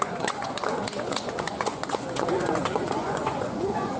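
Scattered audience applause, a sparse run of individual hand claps, over crowd chatter.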